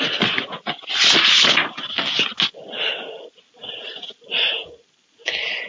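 A boy's breathy vocal sounds with no words: a loud hissing breath about a second in, then a run of short wheezy breaths, one every half second to a second.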